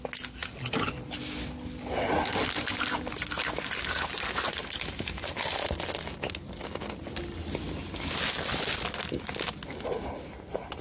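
Paper sandwich wrapper crinkling and rustling as it is handled, in irregular crackly bursts, loudest about two and a half, five and a half and eight and a half seconds in.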